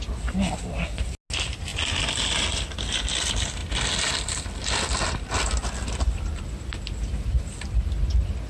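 Irregular rustling and crunching of dry grass and brush, densest from about one and a half to five and a half seconds in, with one sharp click about six and a half seconds in. A low rumble runs underneath.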